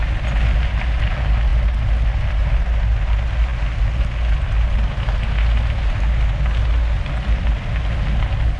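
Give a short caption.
Mountain-bike tyres rolling over a gravel road in a pack of riders, a steady gritty hiss, over a constant low rumble of wind and vibration on the bike-mounted camera's microphone.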